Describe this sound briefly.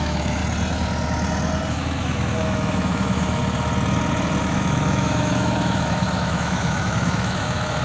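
Diesel tractor engine running steadily under load, pulling a trolley piled high with sugarcane.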